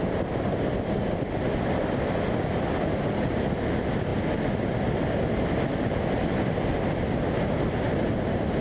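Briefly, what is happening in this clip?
Car driven hard around an autocross course, heard from a camera mounted outside the body: the engine's running is half buried under a loud, steady rush of wind on the microphone.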